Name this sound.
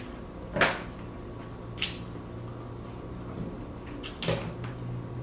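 seafood shells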